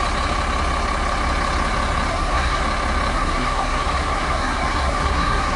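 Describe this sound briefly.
Diesel engines of heavy earthmoving machines (wheel loaders and a crawler bulldozer) running steadily.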